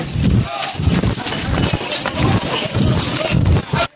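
Footsteps crunching and knocking over rubble and broken concrete, about a step every half second, with voices in the background. The sound cuts off suddenly at the end.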